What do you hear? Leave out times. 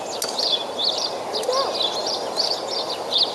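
Small songbirds chirping and twittering continuously.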